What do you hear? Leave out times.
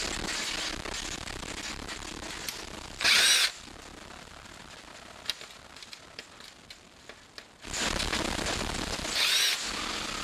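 A cordless drill-driver spins in about seven short bursts, each with a quick rising whine, as it backs screws out of a flatscreen TV's sheet-metal frame. Quieter handling noise fills the gaps between the bursts.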